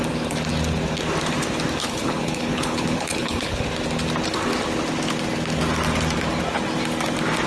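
Engine of a portable motor pump running steadily, a low even drone with a slight pulsing, with scattered light clicks and knocks over it.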